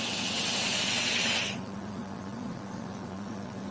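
Hiss of air drawn through a Dark Horse clone dripping atomizer with its coil firing and sizzling, at about 100 watts, lasting nearly two seconds, followed by a fainter breathy exhale.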